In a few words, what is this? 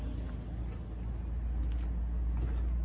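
car engine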